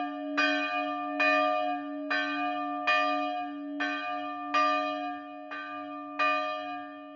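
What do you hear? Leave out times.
The larger church bell, 160 kg, with a struck note of D-sharp/E-flat, swinging and ringing on its own.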